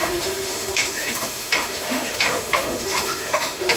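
Chopped garlic sizzling in hot oil in a nonstick frying pan, with irregular sharp clicks and scrapes as it is stirred against the pan.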